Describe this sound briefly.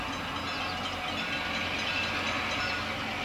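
Freight train locomotive sounding its horn in the grade-crossing pattern, two long blasts, a short one.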